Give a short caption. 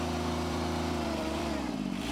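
John Deere 2653A trim reel mower's Yanmar diesel engine running steadily at low speed.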